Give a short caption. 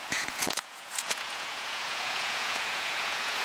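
Steady, even outdoor hiss.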